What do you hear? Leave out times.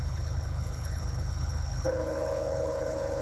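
CSX diesel freight locomotive approaching with a steady low engine rumble. It sounds its horn, a chord of several tones.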